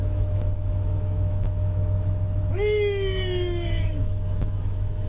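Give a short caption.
Apache self-propelled crop sprayer heard from inside its cab while driving on the road.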